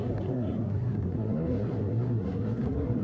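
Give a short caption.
Many motorcycle engines running and revving together in a dense slow-moving pack, loud and continuous.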